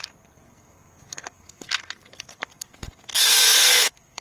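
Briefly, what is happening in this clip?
Scattered light clicks and knocks of metal parts being handled at a manual transaxle and its bell-housing adapter plate.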